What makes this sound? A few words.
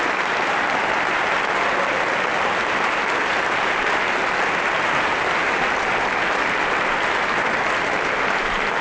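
audience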